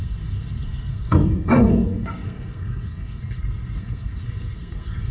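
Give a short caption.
A few short metal knocks as the Ford F350's rear axle shaft flange is worked onto the hub and lined up.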